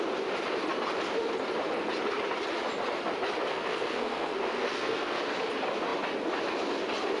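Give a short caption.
Freight cars of a long freight train, boxcars and tank cars, rolling past close by: steady noise of steel wheels on rail, with scattered clicks.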